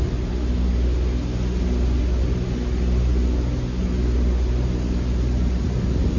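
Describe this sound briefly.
Boat engine running steadily at slow cruising speed: an even, low drone with no change in pace, heard from on board.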